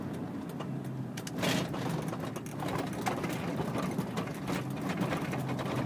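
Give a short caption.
Chevrolet Silverado's exhaust through hollowed-out glass pack mufflers, a steady low drone heard from inside the cab while driving.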